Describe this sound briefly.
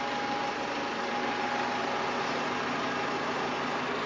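Truck-mounted hydraulic loader crane working off the lorry's running engine: a steady engine drone with a whine that comes and goes as the crane lifts and lowers a heavy metal wheeling machine.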